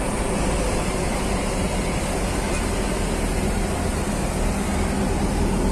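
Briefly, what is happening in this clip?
Steady engine and driving noise of a heavy vehicle heard from inside its cab, with a deep low rumble.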